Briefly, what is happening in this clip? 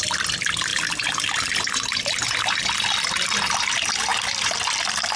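Water poured in a steady stream into a shallow metal pan, splashing and trickling as the pool spreads across the metal.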